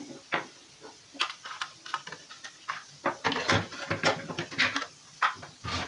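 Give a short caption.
Hard plastic microwave control panel, with the timer mounted on it, being handled and knocked against the oven: a string of irregular clicks and knocks.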